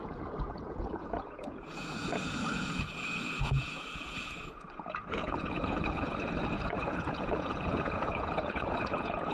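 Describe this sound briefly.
A diver's breathing heard underwater through the breathing gear.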